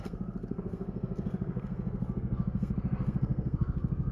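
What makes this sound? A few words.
engine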